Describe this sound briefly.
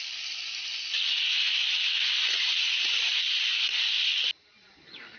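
Sliced tomatoes frying in hot oil in a wok over a wood fire.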